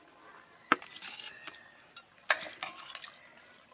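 Metal serving spoon clinking and scraping against cookware while mutton curry is dished out: two sharp clinks, the first about a second in and the loudest, with softer scrapes between.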